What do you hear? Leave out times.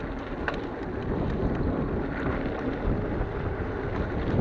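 Mountain bike riding fast down a dirt singletrack: tyres rolling over dirt and rocks with wind rushing on the microphone, and scattered clicks and knocks from the bike rattling over bumps.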